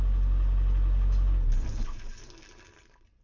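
Sailboat's inboard diesel engine running steadily while it draws fresh water from a pot through its intake hose, flushing salt water out of the cooling system. It shuts off about one and a half seconds in, followed by a brief hiss that fades out.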